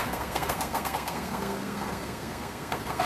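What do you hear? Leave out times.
Wooden skewer scratching over a painted layer of acrylic and water-based cold wax medium.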